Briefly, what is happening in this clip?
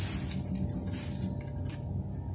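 Steady low rumble heard inside an aerial gondola cabin as it rides along its cable, with a few faint clicks and two passing airy hisses.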